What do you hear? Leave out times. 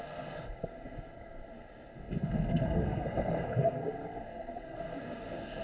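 Scuba diver breathing through a regulator underwater: a short hissing inhale.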